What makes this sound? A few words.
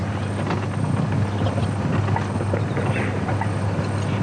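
vehicle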